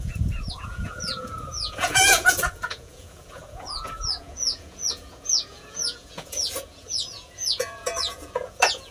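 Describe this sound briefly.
Chickens in the yard.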